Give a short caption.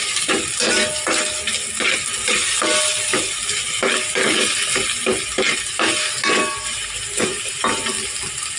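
Garlic, onion and ginger sautéing in a metal pot, sizzling steadily, while a spoon stirs and scrapes, clinking against the pot in clusters of sharp, ringing knocks.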